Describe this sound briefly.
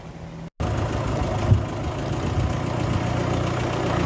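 A vintage grey tractor's engine running as the tractor drives toward and past the camera.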